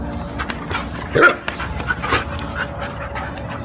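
A dog gives one short, loud bark about one and a half seconds in, followed by a few softer short sounds.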